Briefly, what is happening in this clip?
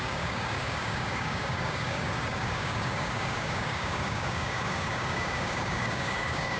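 Steady drone inside a Bombardier CRJ's cockpit.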